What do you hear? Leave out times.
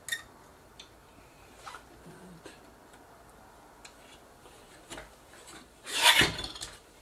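Handling noise from a large circuit board on a workbench: scattered small clicks and taps as a new capacitor is fitted.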